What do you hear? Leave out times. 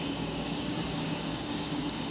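Jet engines of a taxiing Boeing 787-9 Dreamliner running at low taxi power.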